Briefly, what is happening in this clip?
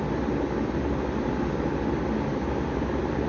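2001 Bard 3-ton wall-mounted heat pump running steadily in heat mode, a low hum under a broad rush of fan and airflow noise.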